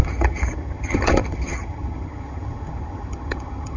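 A few plastic clicks and a sharper knock about a second in, from the overhead sunglasses compartment of a 2012 Volkswagen Golf being opened and pushed shut, over a steady low hum in the car's cabin.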